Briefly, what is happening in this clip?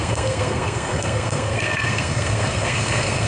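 Wood fire burning in a clay tandoor oven, a steady rushing sound broken by scattered crackles and pops.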